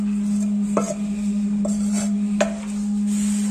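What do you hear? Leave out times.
Cooked tomatoes scraped out of a metal bowl onto a stone grinding slab.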